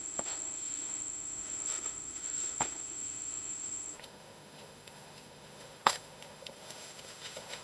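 A steady high-pitched insect trill, typical of a cricket, that cuts off suddenly about halfway through. Light clicks and one sharp clink of a metal spoon against a steel wok about two-thirds in.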